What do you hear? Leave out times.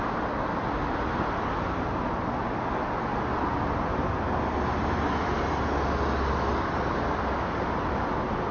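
Steady city road traffic noise: a continuous rumble and hiss of cars passing.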